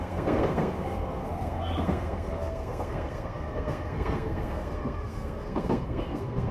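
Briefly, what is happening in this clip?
Sotetsu 11000 series electric train running, with steady wheel-and-rail rumble and wheels clicking over rail joints.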